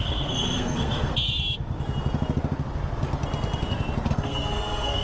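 Motorcycle engine running at low speed in slow, jammed traffic. Short high-pitched beeps from surrounding vehicles sound several times over it.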